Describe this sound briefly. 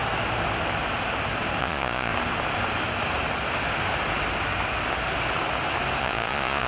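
Steady traffic on a rain-soaked multi-lane highway: a continuous hiss of tyres on the wet road mixed with the running of many car and bus engines.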